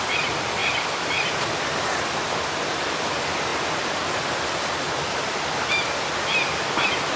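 Waterfall rushing steadily, an even wash of falling water. A few faint, short high chirps sound near the start and again near the end.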